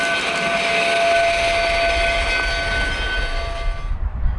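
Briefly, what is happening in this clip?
Narrow-gauge steam locomotive working through snow.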